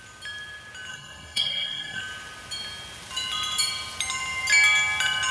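Metal chimes ringing: many clear bell-like notes struck at irregular moments, each lingering and overlapping the others, growing busier and louder toward the end.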